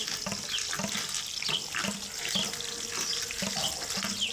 Brodce, Kněžice, Česko - Na zahradě
Kraj Vysočina, Jihovýchod, Česká republika